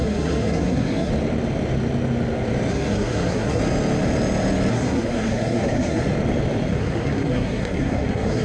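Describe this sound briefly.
CFMoto 500A ATV's single-cylinder engine running hard at speed over rough ground, with wind noise on the microphone.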